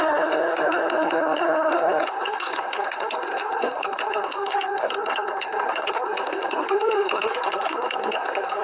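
Ratchet clicking in runs of quick clicks as a long-handled ratchet on the crank pulley bolt turns a 2.5 TDCi diesel engine over by hand. The engine is being rotated after a new timing belt was fitted, to check that the timing marks line up. A steady background tone is heard, and it changes about two seconds in.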